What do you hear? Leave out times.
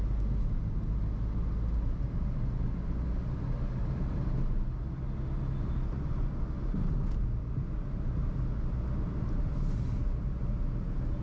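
Maruti Suzuki Swift Dzire driving along: a steady low rumble of engine and road noise, with a few faint clicks.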